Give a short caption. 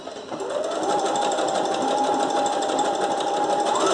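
Brother FS101 computerized sewing machine stitching a decorative embroidery stitch.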